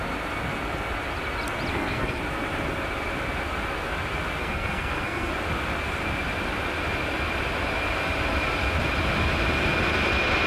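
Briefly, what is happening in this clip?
Boeing 767-200 freighter's twin jet engines at takeoff thrust during the takeoff roll and climb-out: a whining hum that grows steadily louder.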